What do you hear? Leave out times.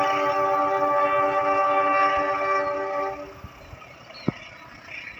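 Box-nose diesel locomotive hauling a passenger train passes close by.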